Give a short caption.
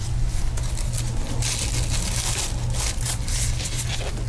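Sheets of coffee-dyed paper rustling and crinkling in irregular bursts as they are handled and shuffled.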